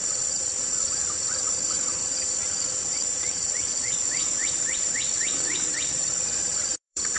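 A steady, high-pitched insect chorus at a pond, of the cricket-and-katydid kind. From about halfway through, a run of short rising chirps comes about four times a second. The sound cuts out completely for a moment near the end.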